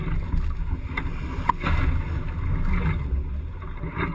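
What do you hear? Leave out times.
Wind buffeting the microphone and water rushing and spraying around a Hobie 16 catamaran's hulls at speed, with irregular surges.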